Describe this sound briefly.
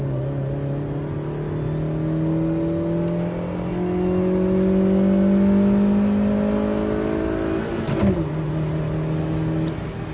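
Suzuki Liana's 1.3-litre four-cylinder petrol engine, heard from inside the cabin, revving up under hard acceleration.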